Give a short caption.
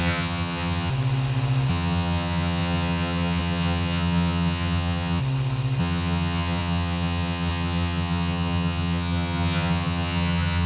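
Q800 quadcopter's electric motors and propellers heard from its onboard camera: a loud, steady buzzing whine made of several pitches that drift up and down independently as the motor speeds are trimmed to hold the hover.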